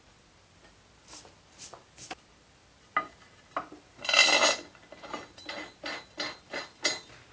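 Aluminium extrusion handled and set down on an oak board: a few light clicks and knocks, a brief scraping slide about halfway through that is the loudest sound, then a run of small taps as it is nudged into place. Quiet throughout.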